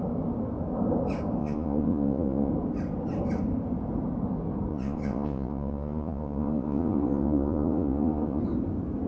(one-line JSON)
{"title": "Poznan, Sobieskiego housing estate - jet / kids play / housing estate ambience", "date": "2012-09-20 12:44:00", "description": "a mild september afternoon. ambience in the heart of the housing estate, jet, kinds playing during classes break.", "latitude": "52.46", "longitude": "16.91", "altitude": "101", "timezone": "Europe/Warsaw"}